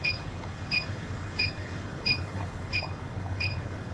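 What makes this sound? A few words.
HIFU machine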